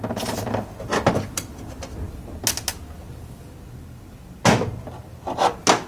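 Steel transmission gears and a shaft from a Harley 45 gearbox being handled and set down on a metal workbench: a handful of sharp metal clinks and knocks, spaced irregularly, the loudest about three-quarters of the way through.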